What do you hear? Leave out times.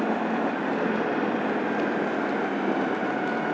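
Honda ST1100 motorcycle riding at freeway speed: a steady rush of wind and road noise, with the V4 engine's hum underneath.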